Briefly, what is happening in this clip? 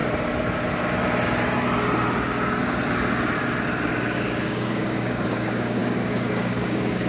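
1997 Dresser TD12-CXP crawler dozer, its Cummins 5.9 six-cylinder diesel running steadily as the machine pushes a blade-load of dirt past at close range.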